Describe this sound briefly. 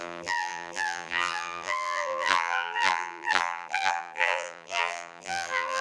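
Several caged dogs barking and crying together: a dense run of sharp barks over long, wavering, high-pitched whining wails from more than one dog at once.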